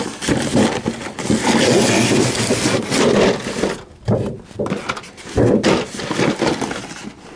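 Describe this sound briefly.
A cardboard toy box being opened and its packaging handled: tearing and rustling cardboard, irregular and stop-start, with a few brief lulls.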